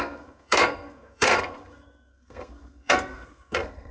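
A series of sharp striking blows, about six in four seconds at a steady pace, each leaving a brief metallic ring.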